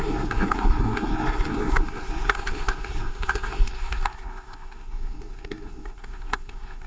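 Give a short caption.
Underwater water noise recorded while snorkelling over a coral reef.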